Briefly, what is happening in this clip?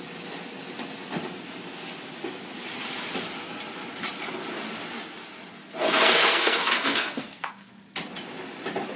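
Motel ice machine dispensing ice into a plastic bucket.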